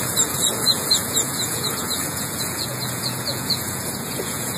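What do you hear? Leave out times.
Muscovy ducklings peeping faintly.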